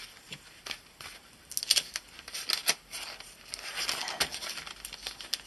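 Clear plastic cellophane bag crinkling and rustling as a card is handled and slipped into it, with scattered small clicks. The rustling is sparse at first and gets busier from about two seconds in.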